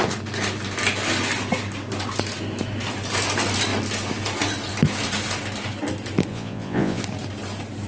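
Kitchen handling noises: scattered sharp clicks and light knocks of utensils, the sharpest about four and a half seconds in, over a faint hiss.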